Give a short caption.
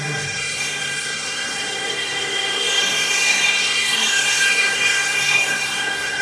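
CNC router spindle running at speed: a steady high whine made of several tones.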